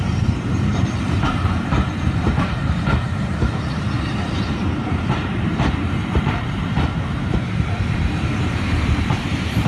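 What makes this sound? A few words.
steam train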